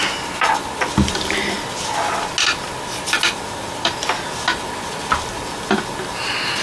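Irregular light clicks and knocks of a Spider-Man LED desk lamp being handled and set down on a desk, about ten separate taps with short gaps between them.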